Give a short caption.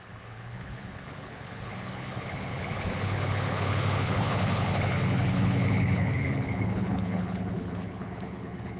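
Classic cars driving slowly past one at a time, each engine note swelling as the car approaches and fading as it draws away.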